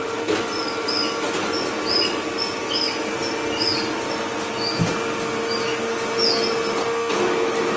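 Klarstein XR210 robot vacuum cleaner running with a steady motor hum as it manoeuvres toward its charging dock, with short high squeaks coming and going.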